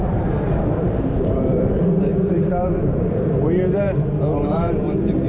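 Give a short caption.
Voices talking in a large hall, off and on throughout, over a steady low hum.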